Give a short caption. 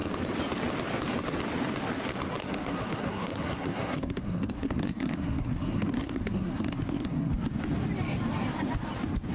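Aerial fireworks bursting one after another: a rapid run of bangs and crackles, with crowd voices beneath.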